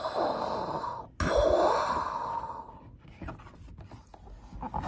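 A man's breathy mouth noises, two long whooshing exhales like a rocket taking off, followed by faint clicks and rustles as a board-book page is turned.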